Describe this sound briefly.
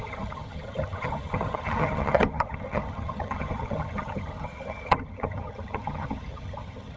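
Log flume boat floating along its water trough: water sloshing and rushing around the log, with frequent sharp knocks and wind buffeting the microphone.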